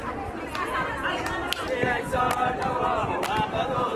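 Many overlapping voices of a crowd, with scattered sharp claps.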